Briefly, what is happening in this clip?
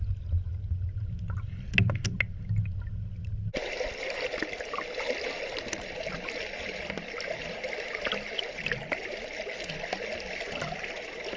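Shallow stream water running and gurgling around a submerged camera.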